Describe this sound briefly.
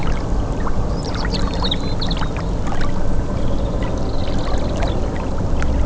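Water trickling and lapping steadily, with short high bird chirps now and then.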